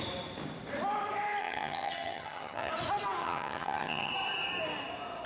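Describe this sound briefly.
Basketball dribbling and bouncing on a hardwood gym floor, with spectators and players shouting throughout.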